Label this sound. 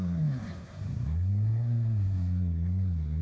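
pickup truck engine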